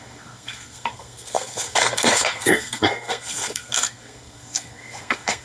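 Plastic mailer package being handled and opened: faint scattered rustles and crinkles starting about one and a half seconds in.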